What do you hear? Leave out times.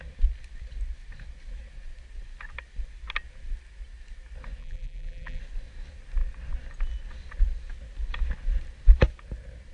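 Wind buffeting an action camera's microphone while a snowboard slides over snow, with a steady hiss and scattered sharp knocks and scrapes.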